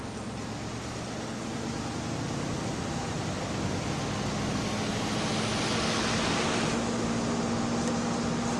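Steady vehicle engine hum and road noise from a slowly moving vehicle, growing a little louder, with a brief rushing hiss about five and a half seconds in.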